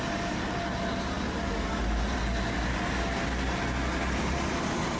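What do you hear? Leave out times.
Steady low rumble inside a KiHa 48 diesel railcar with its underfloor engine running.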